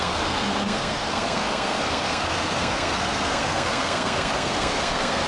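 Steady rushing roar of sea surf breaking on the beach below a cliff, cut off abruptly near the end.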